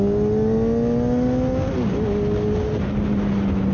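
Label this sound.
motorcycle engine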